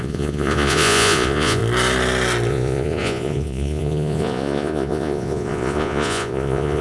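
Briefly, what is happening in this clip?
Ford Escort Mk2 rally car engines running.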